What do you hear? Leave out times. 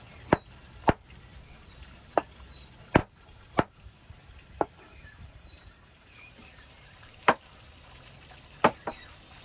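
Cleaver blade chopping button mushrooms on a wooden cutting board.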